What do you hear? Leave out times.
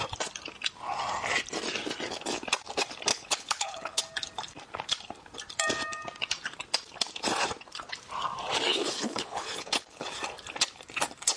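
Close-miked wet chewing and lip smacking while eating spicy braised fish.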